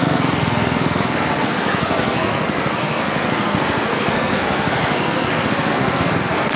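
Steady rushing noise of coastal wind and surf, rumbling low on the microphone, with one sharp click near the end.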